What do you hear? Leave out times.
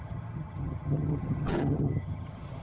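Car door handling on a 2009 Toyota RAV4.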